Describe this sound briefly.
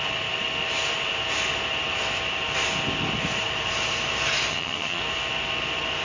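Steady electrical hum and hiss of a computer recording setup, with several fixed tones.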